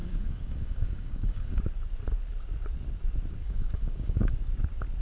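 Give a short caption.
Wind rumbling on the microphone over canoe paddling: the splash and drip of paddle strokes in the water, with a few sharp knocks scattered through.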